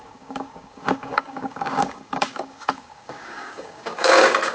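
Handling noise as the camera and the large RC monster truck are moved about: scattered light clicks and knocks, then a loud rustling scrape about four seconds in.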